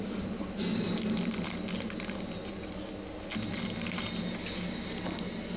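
Thick trading cards handled and slid against one another in the hands, giving a scattered run of light clicks and rustles over a steady low hum.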